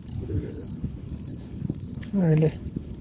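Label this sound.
cricket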